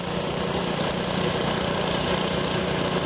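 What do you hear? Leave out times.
Small engine running steadily at a constant speed, with a rush of air, powering the GutterKeeper's long tube.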